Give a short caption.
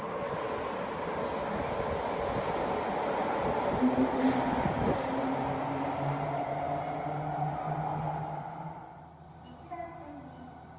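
Osaka Metro 80 series linear-motor subway train departing an underground station.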